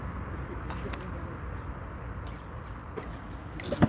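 Landing net and tackle being handled as a crucian carp is netted: a few light clicks about a second in and a sharp knock near the end, over a steady outdoor hiss.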